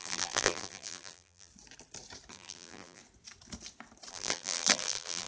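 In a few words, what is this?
plastic packaging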